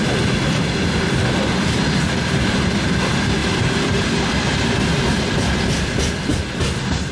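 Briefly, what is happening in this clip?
Railway tank wagons of a freight train rolling past, their wheels clattering steadily over the rail joints in a continuous clickety-clack.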